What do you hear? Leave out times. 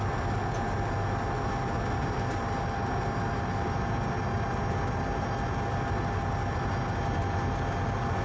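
Train running through a long railway tunnel, heard from on board: a steady, loud running noise with a constant high whine over a low rumble.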